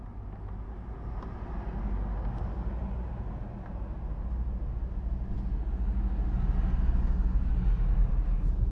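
A motor vehicle's engine running at a steady low speed, growing gradually louder.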